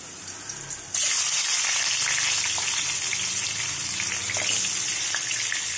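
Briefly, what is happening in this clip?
Potato wedges sizzling as they fry in hot oil in a wok.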